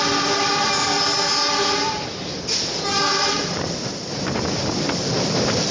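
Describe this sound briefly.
A moving passenger train's wheels and carriage rumble steadily on the rails.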